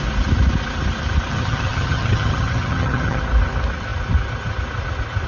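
Wind buffeting the phone's microphone in uneven low gusts, with a faint steady hum underneath.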